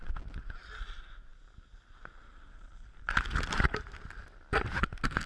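Snowboard edges scraping and carving over hard-packed snow, over a steady wind rumble on the camera microphone. The scraping gets loud twice, from about three seconds in and again from about four and a half seconds in.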